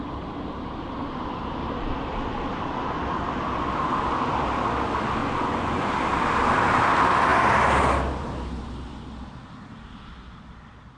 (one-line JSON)
{"title": "Pedestrian bridge over national road, Rovaniemi, Finland - Vehicles on national road 4", "date": "2020-06-18 22:48:00", "description": "Vehicles going in and out of the tunnel under the shopping centre in central Rovaniemi. Zoom H5 with default X/Y module.", "latitude": "66.50", "longitude": "25.72", "altitude": "84", "timezone": "Europe/Helsinki"}